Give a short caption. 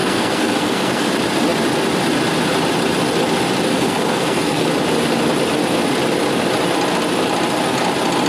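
Converted Harbor Freight mill-drill running at 850 RPM, its 3/8-inch two-flute end mill cutting a helical hole into half-inch hot-rolled steel: a steady motor-and-cutting noise.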